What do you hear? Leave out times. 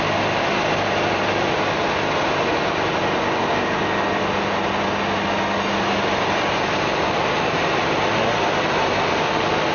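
Large sawmill bandsaw and its drive engine running steadily while the blade rips a red meranti beam, a loud continuous mechanical drone.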